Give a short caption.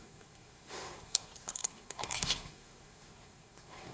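A husky licking and nosing young kittens: quiet, scattered clicks and wet smacks, with small scratches as the kittens move about on the wooden floor.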